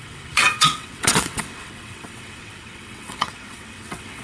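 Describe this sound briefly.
Plastic power-cable connectors and cables being handled and pushed into place inside an open desktop PC case: a few scattered clicks.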